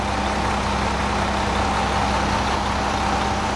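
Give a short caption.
Diesel railcar engine running steadily, with a deep hum.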